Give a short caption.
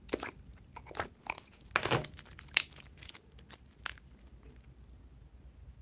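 Glossy slime being pulled out of a thin plastic tub and squeezed by hand, giving sharp, sticky clicks and pops mixed with crinkling of the plastic, in quick irregular runs.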